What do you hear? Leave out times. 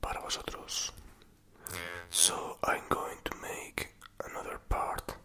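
Close-miked ASMR mouth and tongue sounds: wet clicks, smacks and tongue pops in irregular bursts, mixed with breathy, whisper-like sounds.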